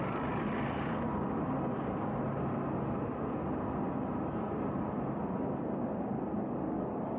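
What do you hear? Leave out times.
A loud, steady rumbling drone of dense noise over a low hum, in the manner of an industrial ambient film soundtrack.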